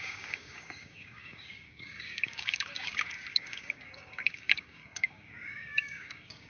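Water dripping and splashing in a plastic tub as a wet hand lifts small clown knifefish fingerlings out, with many irregular small drips and splashes.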